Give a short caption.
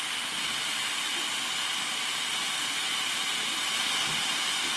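High-speed dental air-turbine handpiece cutting with its water spray on, together with high-volume suction: a steady hiss with a high whine. The bur is breaking through the contact between the upper first molar and its neighbour.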